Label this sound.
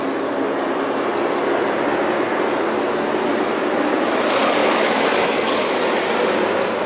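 motorcycle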